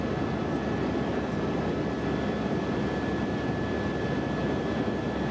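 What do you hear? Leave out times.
Steady engine and airflow drone of a small aircraft heard from inside its cabin, with a few thin steady whining tones over the noise.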